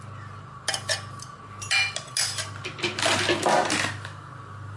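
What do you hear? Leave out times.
Metal spoon scraping and knocking against the inside of a stainless steel blender jar: irregular clinks and taps.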